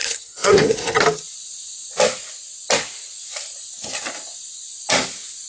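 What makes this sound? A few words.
chopping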